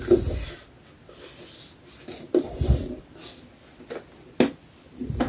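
Handling of a hard plastic toy piggy bank: soft bumps and several sharp, faint plastic clicks as it is turned and its hinged top flap is lifted.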